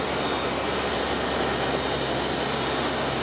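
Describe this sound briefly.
Steady drone of a NOAA P-3 Orion's four turboprop engines and propellers, heard from inside the aircraft, with a constant hum and whine over the engine noise.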